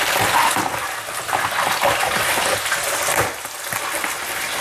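Box cutter slicing through packing tape on a cardboard box and the cardboard flaps being pulled open: a string of short scrapes, crinkles and rustles, the loudest a little past the middle.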